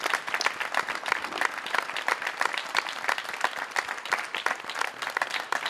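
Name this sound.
crowd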